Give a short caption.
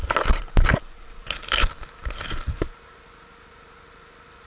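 Camera handling noise.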